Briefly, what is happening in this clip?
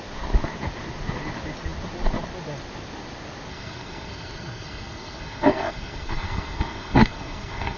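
Scattered faint knocks and rubbing from a small action camera being handled and moved on the sand.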